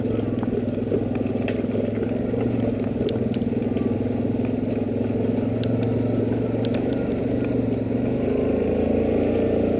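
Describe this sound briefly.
ATV engine running at low speed on a steady, slightly wavering note, with scattered sharp clicks and knocks as the machine rolls over loose rock.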